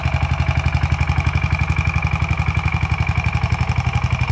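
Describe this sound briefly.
Rotary tiller's engine running steadily as the tiller churns plant residue into the soil.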